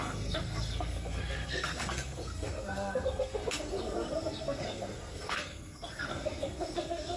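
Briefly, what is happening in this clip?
A flock of domestic chickens clucking and calling while foraging, with many short high chirps throughout.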